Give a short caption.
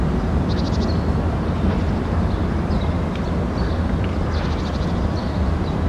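Garden ambience: a steady low background rumble with faint bird chirps and short rapid trills now and then.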